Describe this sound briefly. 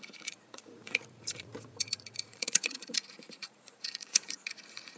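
Small Torx screws being undone from a sheet-metal chassis with a hand screwdriver: irregular light metallic clicks and clinks of the driver bit and loose screws.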